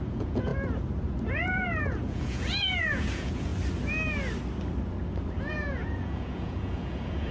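Very young kittens mewing: about six short, high-pitched mews, each rising then falling in pitch, the loudest about two and a half seconds in.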